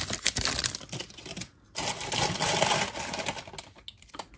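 Baseball trading cards from a 2024 Topps pack being pulled from the torn foil wrapper and flicked through by hand. A quick run of light clicks gives way to a rustle of card stock sliding against card stock, then it goes faint near the end.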